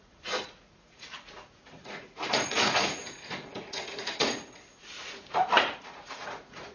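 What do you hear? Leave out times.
Handling noises from a sliding mitre saw and its parts: several knocks and clunks.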